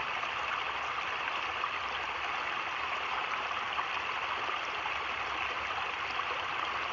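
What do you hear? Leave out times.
Heavy rain falling steadily on a creek and the leaves around it: an even hiss with an occasional sharper tap.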